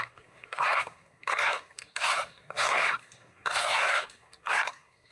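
A spoon scraping round a plastic bowl, mixing curry powder into a thick paste, in repeated strokes a little faster than once a second.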